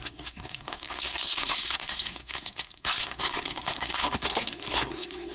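A 2021 Panini Donruss Elite hobby pack being torn open, its wrapper crinkling and ripping in irregular bursts for about four seconds.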